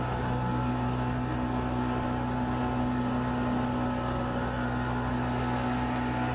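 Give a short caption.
Motor boat's engine running steadily at cruising speed, a constant low drone, with water rushing along the hull.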